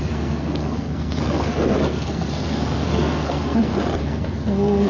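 Small waves washing on the sand and water splashing as blacktip reef sharks thrash in the shallows, with wind on the microphone; a louder splash about two seconds in.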